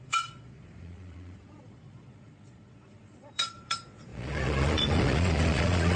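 Metal clinks: three sharp metal-on-metal strikes, each ringing briefly, the last two close together. About four seconds in, a loud steady running noise sets in and holds.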